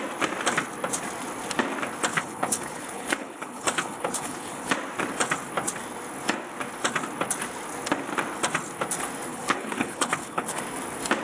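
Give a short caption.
Capcoder 570 capping machine running.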